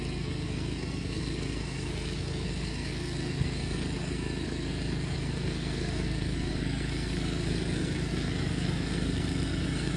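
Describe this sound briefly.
Cub Cadet 760 ES 33-inch walk-behind mower engine running steadily while cutting grass, growing louder as the mower comes closer.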